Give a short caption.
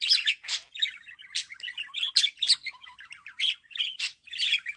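Pet budgerigars warbling and chirping in fast, continuous chatter.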